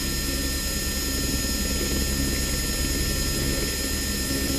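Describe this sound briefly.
Interior of a helicopter in cruise flight: a steady low drone from the rotor and engine, with several steady high-pitched tones running over it.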